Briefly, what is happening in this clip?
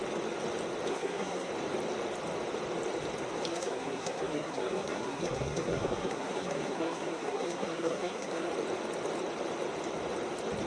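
Steady rain falling on a corrugated tin roof, an even dense patter of many drops.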